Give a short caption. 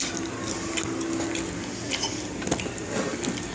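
Close-miked chewing of jeera rice eaten by hand, with scattered sharp wet mouth clicks throughout.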